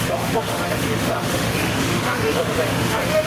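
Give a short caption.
Steady drone of a sightseeing cruise boat's engine under way.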